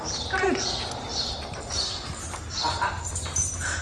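A horse walking on deep arena sand: soft, evenly spaced hoof steps scuffing the sand, over a low steady rumble.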